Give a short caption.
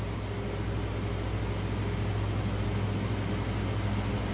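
A steady low machine hum with an even hiss, like a fan or motor running, with no change in pitch or level.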